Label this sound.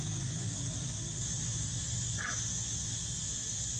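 monkey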